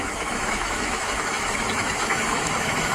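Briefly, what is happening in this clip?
Sliced matsutake mushrooms simmering and sizzling in fish sauce in a frying pan, a steady bubbling hiss.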